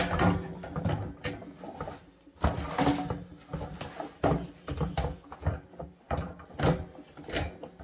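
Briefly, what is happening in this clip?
Plastic powerhead of a Hart 6-gallon stainless steel wet/dry vac being lifted off and set back onto its steel drum, giving irregular knocks, clunks and rattles as it is worked into line.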